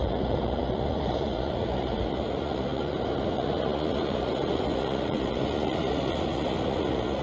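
Ocean surf washing and breaking against a rock ledge, a steady rushing noise.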